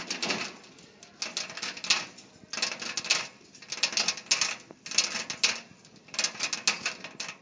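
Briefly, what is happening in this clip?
A school locker's built-in combination dial being turned in short bursts of rapid clicking, about nine spins.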